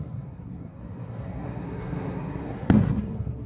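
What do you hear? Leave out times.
Aerial firework shells bursting overhead.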